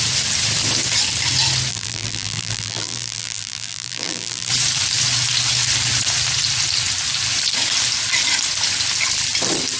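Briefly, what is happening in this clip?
Sliced shallots sizzling in hot oil in a wok, with a metal spatula scraping and clicking against the pan as they are stirred.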